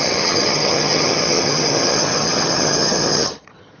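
Hot water dispensing from a Bezzera Aria TOP espresso machine's hot water wand into a glass: a steady hiss of water and steam that cuts off suddenly near the end as the valve is closed.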